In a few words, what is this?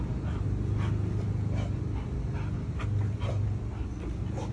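dog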